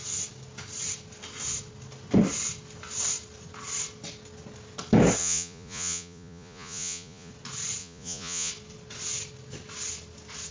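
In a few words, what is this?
floor brush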